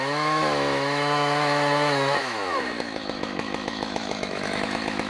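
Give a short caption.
Two-stroke chainsaw running steadily.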